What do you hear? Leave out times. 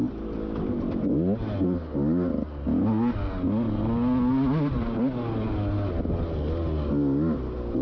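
Dirt bike engine revving up and down over and over as the rider works the throttle on a technical woods trail, with brief throttle cuts between bursts.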